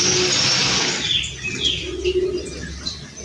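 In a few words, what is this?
pigeon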